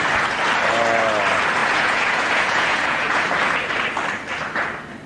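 Studio audience applauding, a dense patter of many hands clapping that dies away over the last second or so, with a brief voice rising from the crowd about a second in.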